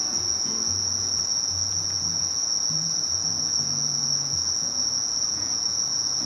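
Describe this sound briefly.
Singing crickets or similar insects: one steady, unbroken high-pitched trill.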